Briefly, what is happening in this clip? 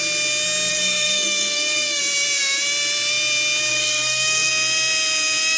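Cordless drill drilling a small hole into a fuel tank.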